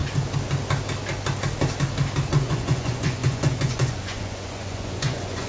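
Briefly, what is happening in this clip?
Small paintbrush working thin wood stain into a wooden rifle stock to brush out runs.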